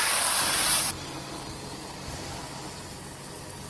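Garden-hose spray nozzle jetting water onto an inflatable dinghy's tube, a loud hissing spray that cuts off about a second in. Then a quieter stream of water pours from a cockpit shower head into a plastic bucket.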